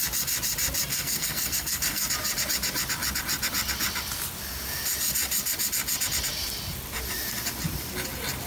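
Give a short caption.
Black marker scribbling on sketchbook paper in quick back-and-forth colouring strokes. It is faint and comes in spells with short pauses.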